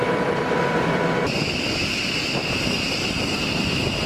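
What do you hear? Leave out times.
Steady jet-turbine whine with a noisy rush underneath.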